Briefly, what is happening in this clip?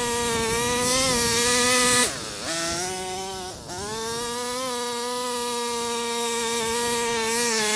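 Small gas-engine mini tiller running at high revs while its tines work through soil, a steady buzzing note. The pitch dips and recovers several times.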